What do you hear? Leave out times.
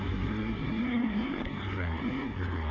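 Pit bike's single-cylinder four-stroke engine racing on a dirt track, heard close up from a camera on the handlebar. The revs climb and drop again and again as the throttle is opened and shut through corners and over jumps, over a heavy low rumble.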